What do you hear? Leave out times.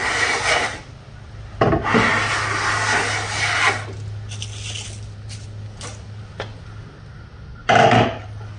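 Vintage block plane taking shavings along the edge of a wooden board.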